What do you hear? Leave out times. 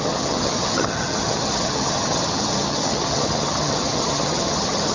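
River water rushing over a rocky riffle.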